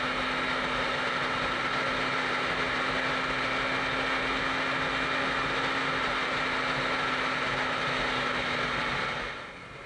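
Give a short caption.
Motorcycle riding at a steady cruising speed.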